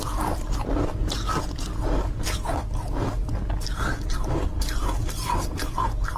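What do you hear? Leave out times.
Ice chunks coated in powder being bitten and chewed, a dense run of crisp crunches and crackles.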